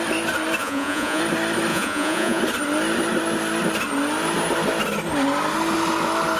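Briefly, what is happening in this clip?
Turbocharged cars doing burnouts, first a Volvo 740: the engine is held high in the revs.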